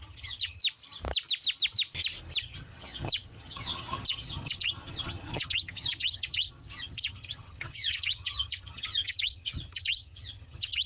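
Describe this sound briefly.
Ciblek (bar-winged prinia) singing: long runs of rapid, high, chirping notes, each a quick downward sweep, with brief pauses between runs.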